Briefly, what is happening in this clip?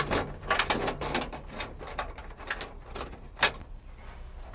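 Wiring harness and its plastic clips rustling, clicking and knocking against the sheet-metal inner panel of a Honda Civic trunk lid as it is fed through the holes. The noises come in a dense, irregular run of small clicks and taps.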